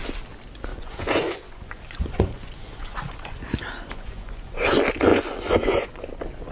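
Close-up eating of braised pig's trotter: wet biting and chewing of the sticky skin and meat, with squelching as the trotter is pulled apart by hand. The loudest moments are a short burst about a second in and a longer one about four and a half to five and a half seconds in.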